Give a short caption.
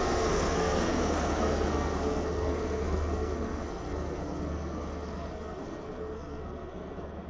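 A departing InterCity 125 High Speed Train passes close by: the Mark 3 coaches roll past.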